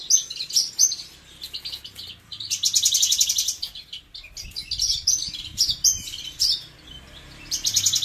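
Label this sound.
bush lark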